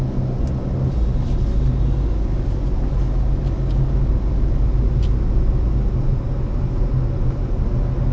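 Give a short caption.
Steady low rumble of a car on the road, engine and tyre noise.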